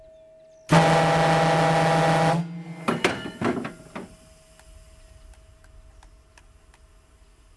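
A compressed-air ship's horn (typhon) gives one loud, steady blast of about a second and a half that cuts off sharply. It is followed by four or five short sputtering toots.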